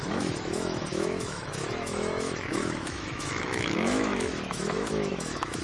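Dirt bike engines revving up and down over and over, the pitch rising and falling about once a second, with two bikes overlapping at times.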